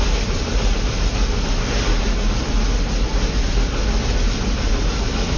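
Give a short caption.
Steady rumble and rattle of a steam train on the move, its wheels running over the rails, with a few faint clicks here and there.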